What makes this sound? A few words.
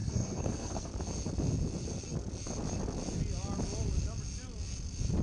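boat engine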